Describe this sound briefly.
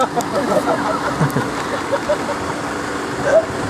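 Steady hum of an idling engine.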